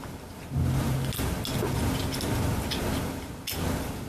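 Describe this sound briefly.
Scattered light clicks and small knocks of hands handling a small MFRC522 RFID reader board and a plastic key fob, over a faint low hum.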